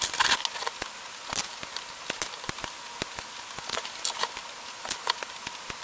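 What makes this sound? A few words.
plastic parts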